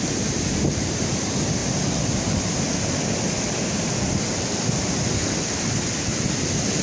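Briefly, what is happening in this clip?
Steady rushing water from a waterfall and ocean surf, with wind on the microphone.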